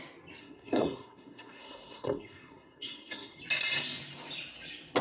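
Marinated chicken strips being tossed by hand in flour in a wooden bowl. Three short knocks against the bowls and a brief hissing rustle a little past the middle.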